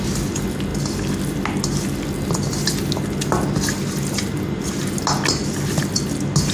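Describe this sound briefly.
Hands mixing raw chicken wings with dry spices in a stainless steel bowl: soft wet handling sounds with a few sharp clicks as wings or fingers knock the bowl, over a steady low hum.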